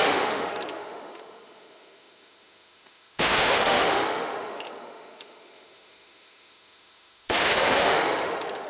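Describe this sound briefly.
Original Colt 1860 Army .44 cap-and-ball revolver firing black-powder paper cartridges.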